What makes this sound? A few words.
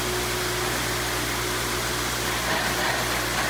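machine hum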